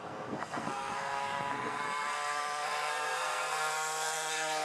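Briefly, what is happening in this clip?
A moped's engine approaching along a gravel road, growing steadily louder as it nears.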